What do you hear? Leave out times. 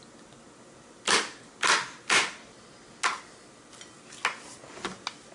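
Sharp plastic knocks on a high-chair tray and bowl, a baby banging a plastic spoon and her hand on them.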